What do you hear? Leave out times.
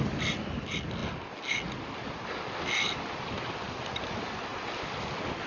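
Wind buffeting the microphone and surf washing against jetty rocks, a steady rushing noise. About a dozen short bursts of higher hiss break through it at irregular intervals.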